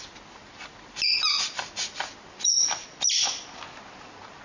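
Pink rubber squeaky dog toy squeezed by hand several times: a string of short, high squeaks starting about a second in.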